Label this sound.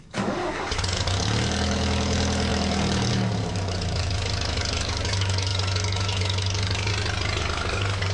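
tractor engine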